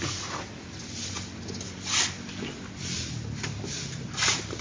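Trowel work with cement mortar: a trowel scraping mortar out of a bucket and throwing it onto a masonry wall to render it. There are short scraping strokes, with two louder ones about two seconds and four and a half seconds in.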